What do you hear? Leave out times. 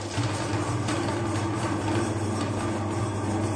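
Electric meat grinder running steadily over a constant low motor hum, its auger crushing hard sugar-coated candies with a continuous crunching, rasping rattle.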